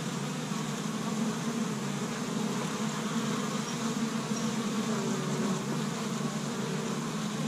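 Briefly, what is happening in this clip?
Many honey bees buzzing at a hive entrance: a steady hum, now and then a single bee's buzz rising and falling as it flies close past.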